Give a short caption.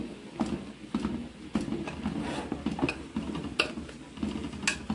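Wooden spoon stirring wheat flour into boiling broth in a large aluminium pot, knocking and scraping against the pot at irregular intervals as the coxinha dough starts to form.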